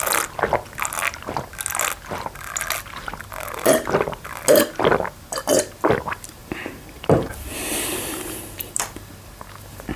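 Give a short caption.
Close-miked wet mouth sounds: lip smacks and sucking clicks from licking food off fingers.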